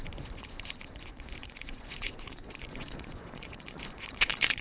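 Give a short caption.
Car driving along a street, heard from inside through a small dash-mounted camera's microphone.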